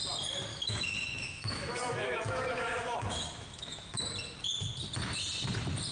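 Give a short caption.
Basketball game in a large gym: a ball bouncing on the hardwood floor again and again, with players' indistinct voices calling out, echoing in the hall.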